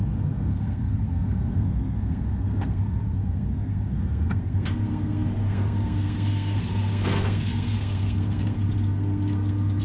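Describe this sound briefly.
Caterpillar excavator's diesel engine running steadily at working speed, heard from inside the cab, with a hydraulic whine that comes and goes as the boom and bucket move.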